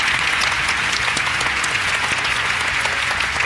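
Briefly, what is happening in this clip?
Steady applause from many people clapping together, a dense patter of hand claps.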